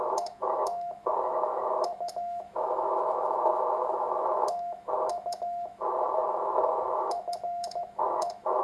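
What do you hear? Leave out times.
Morse code keyed on a homebuilt 1Watter QRP transceiver with a paddle: a sidetone near 700 Hz under heavy band-limited receiver hiss that cuts in and out with the keying, with light paddle clicks and a few sharp pops.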